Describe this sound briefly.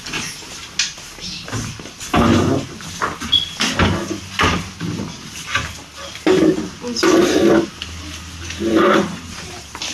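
Indistinct children's voices in a small room, with a few short knocks and thumps in between.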